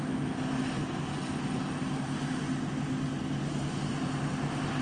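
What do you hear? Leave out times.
Claas Lexion 670 combine harvester running under load while cutting barley.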